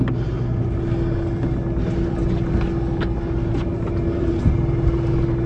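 Steady hum of the sportfishing boat's engine running, with a few short clicks over it.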